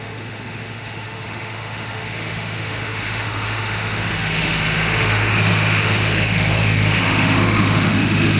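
An engine running steadily with a low hum, growing louder over the first half.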